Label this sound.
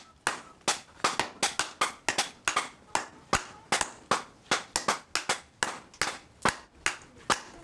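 hammer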